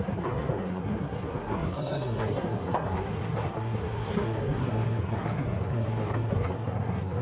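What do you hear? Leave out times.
Freight cars rolling past with a steady rumble and wheels clacking over rail joints.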